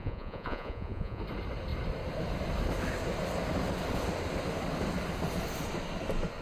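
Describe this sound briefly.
Kintetsu electric train passing on the tracks.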